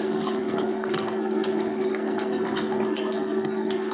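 Chicken in tomato gravy simmering in a pan, bubbling with many small scattered pops, over a steady low hum.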